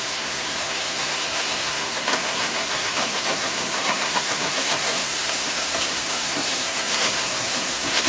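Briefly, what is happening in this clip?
Steady rushing water of a waterfall.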